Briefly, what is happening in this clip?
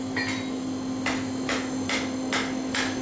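Hand hammer striking the red-hot end of a steel bar on an anvil to square it up.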